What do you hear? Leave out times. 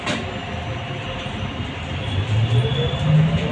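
Trolleybus running, heard from inside the cabin: steady running noise with a few clicks.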